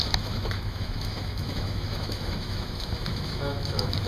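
A horse's hooves landing and moving on soft indoor-arena footing: a few faint, irregular knocks over a steady low background hiss.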